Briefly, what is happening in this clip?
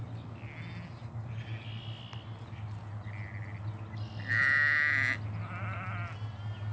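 A flock of ewes and young lambs bleating, call after call.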